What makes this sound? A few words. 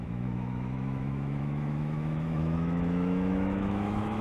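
motorcycle engine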